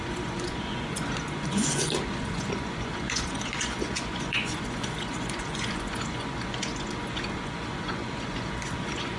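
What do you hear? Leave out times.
Close-up chewing with scattered crisp crunches.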